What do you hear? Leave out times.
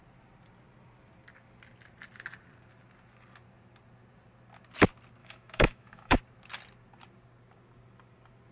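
Sharp clicks and clacks of metal die-cast toy cars and a plastic toy track being handled and knocked together, in scattered single hits and short clusters.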